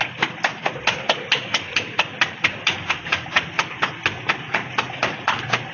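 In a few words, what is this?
dough patting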